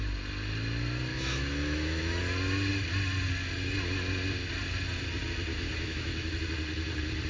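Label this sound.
motorcycle engine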